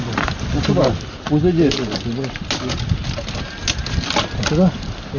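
Indistinct men's voices in short snatches, with several sharp knocks or clicks scattered among them.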